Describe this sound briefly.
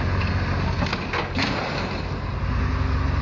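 Caterpillar wheel loader's diesel engine running steadily under load as it crushes a burned-out SUV body, with repeated sharp cracks and crunches of bending metal.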